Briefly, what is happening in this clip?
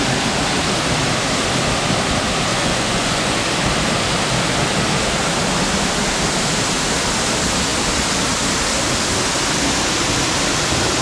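Upper Latourell Falls, a waterfall: a loud, steady rush of falling water.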